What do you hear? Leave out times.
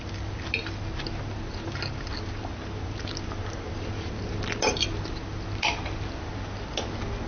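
Metal fork clinking and scraping against a ceramic plate while eating rice and stew: a dozen or so sharp, irregular clinks over a faint steady hum.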